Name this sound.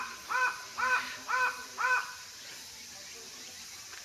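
bird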